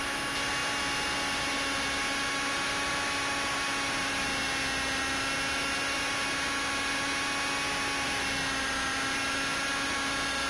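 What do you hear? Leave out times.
Model helicopter's motor and rotors running in flight, heard from a camera mounted on the helicopter itself: a loud, steady drone whose pitch drifts slightly now and then.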